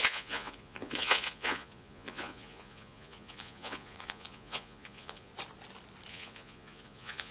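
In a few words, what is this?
slime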